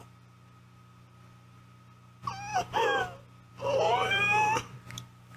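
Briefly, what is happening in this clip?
A woman's high-pitched, wordless whimpering squeals.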